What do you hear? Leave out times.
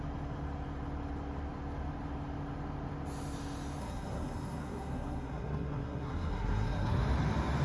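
Class 150 diesel multiple unit heard from inside the carriage: its underfloor Cummins diesel engine idles steadily.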